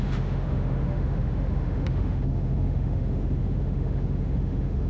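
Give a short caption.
Steady road traffic rumble with a low hum and a few faint short clicks; the warning siren is no longer sounding.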